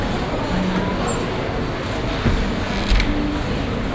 Covered Markets, Oxford, UK - market walk, ambience
short walk in the Covered Markets, near closing time
(Sony D50, OKM2)